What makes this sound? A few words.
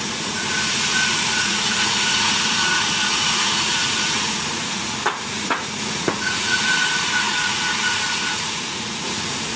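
sawmill saw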